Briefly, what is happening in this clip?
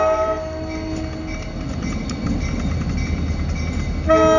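Diesel freight locomotive's horn sounding the grade-crossing signal: two long blasts, a short one and a final long one, a steady chord of several tones. After it, the locomotives rumble over the crossing with rapid regular clicks.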